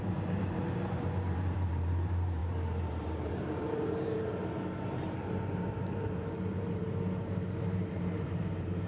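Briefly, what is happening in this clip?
Vehicle engine and road noise heard from inside the cabin while driving, a steady low drone.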